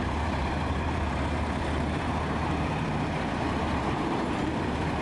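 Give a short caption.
Mack tandem-axle dump truck's diesel engine idling steadily.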